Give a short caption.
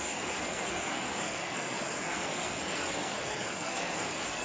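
Heavy rain falling steadily on roofs and wet paving: a constant, even rush with no break or change.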